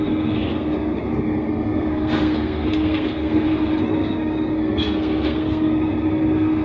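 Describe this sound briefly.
Interior of a NefAZ 5299 city bus under way.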